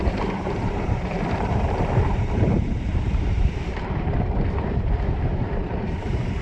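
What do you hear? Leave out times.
Wind buffeting an action camera's microphone over the steady rumble and rattle of a rigid 29+ mountain bike's tyres rolling fast down rough dirt singletrack, with many small knocks from the bike jolting over rocks.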